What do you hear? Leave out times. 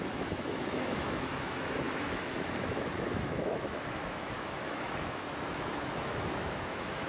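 Wind noise rushing over the microphone of a riding motorcycle, with the engine and tyre roar underneath.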